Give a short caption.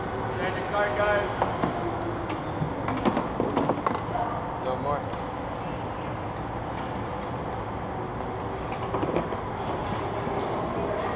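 Indistinct voices and chatter of people in a large indoor hall, over a steady background rumble.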